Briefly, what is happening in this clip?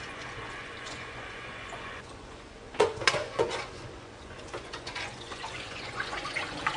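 Water from a kitchen tap running in several short spells, splashing into the sink, with clicks and knocks of kitchen work in between.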